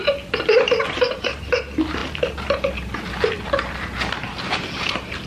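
A woman's short wordless vocal sounds, a pitched glide and then a string of brief hums or chuckles, while eating, with a short burst of noise near the end.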